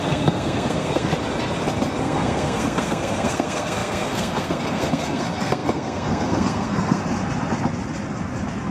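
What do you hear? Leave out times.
Narrow-gauge steam train passing a level crossing.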